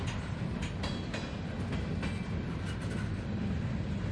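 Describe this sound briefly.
Freight cars rolling steadily past: a continuous low rumble of steel wheels on rail with repeated clickety-clack clicks as wheels cross the rail joints. Covered hoppers give way to flatcars loaded with steel coils.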